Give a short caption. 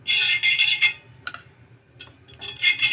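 A steel spoon scraping across a tawa (flat griddle) as ghee is spread over it, in two spells of scraping.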